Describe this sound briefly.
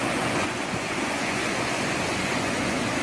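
Ocean surf washing onto a shore.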